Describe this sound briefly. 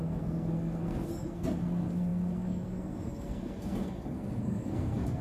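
Gotha T57 tram running along its track, heard from inside the car: a steady rumble with a low motor hum and occasional clicks of the wheels on the rails.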